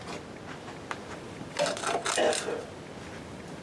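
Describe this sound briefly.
Metal spatula scraping and knocking against a metal sheet pan while cutting and lifting out pieces of baked omelet. Scattered clinks and scrapes.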